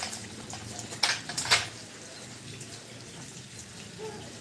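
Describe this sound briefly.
Scattered metal clinks and knocks of hand tools and a floor jack handle.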